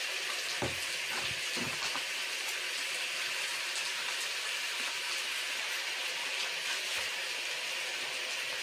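Steady hiss of rain. A few soft knocks come about half a second in, twice more shortly after, and once near the end.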